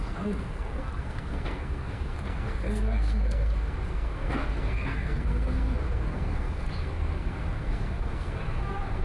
Penglai Park, Shanghai - in the park
Playing cards, Bells from schools, Binaural recording, Zoom H6+ Soundman OKM II
Huangpu, Shanghai, China, 27 November 2013